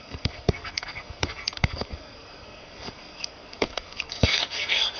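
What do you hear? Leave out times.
Pen stylus tapping and scraping on a tablet surface while handwriting, in irregular clusters of sharp clicks with short pauses between strokes.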